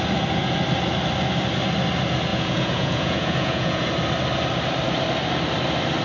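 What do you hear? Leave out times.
Claas Lexion 650 combine harvester and John Deere 6930 tractor running side by side, the combine threshing wheat and unloading grain into the tractor's trailer. A steady, unbroken drone of engines and machinery.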